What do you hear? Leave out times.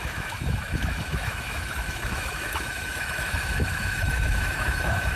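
Water rushing and splashing along the hull of a motor-driven inflatable kayak.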